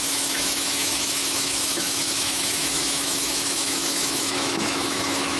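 Sliced onions, tomatoes and cashews sizzling steadily in hot oil in a non-stick kadhai, stirred with a wooden spatula that gives a few light taps against the pan. A steady low hum runs underneath.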